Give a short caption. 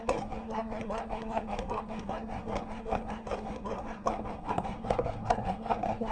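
A few sharp clicks as a plane blade is handled and set in its honing guide.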